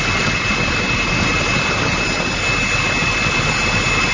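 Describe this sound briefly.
Helicopter flying, heard from aboard: a steady rush of engine and rotor noise with a thin, steady high-pitched turbine whine.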